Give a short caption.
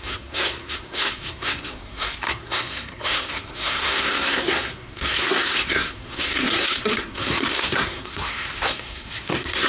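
Hands kneading and squeezing slime.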